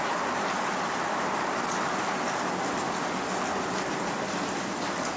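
Rain shower falling steadily: an even hiss of rain with scattered sharper drop hits, easing slightly toward the end.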